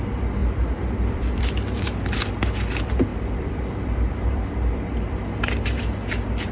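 Small pepper shaker shaken over a plate of noodles: quick clusters of light rattling taps about one to three seconds in and again near the end, over a steady low hum.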